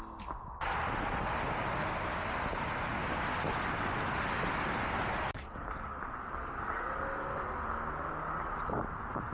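Steady rushing of multi-lane highway traffic passing below. About halfway through it cuts abruptly to the duller, lower hum of street traffic at a town intersection.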